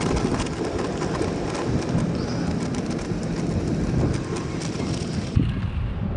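Homemade chalk on a pivoting drawing tool scraping steadily along hard ground as it is dragged around an arc, a rough scratchy hiss. The high scratching drops away suddenly about five and a half seconds in.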